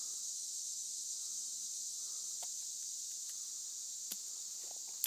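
A steady, high-pitched chorus of insects. Near the end comes a single sharp, loud snap of a bow being shot at a 3D archery target.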